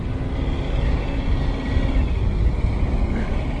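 Minibus engine pulling under load up a steep dirt slope: a steady low drone, with a faint engine tone through the first half.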